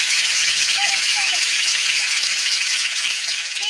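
Studio audience applauding loudly, dying away just before the end.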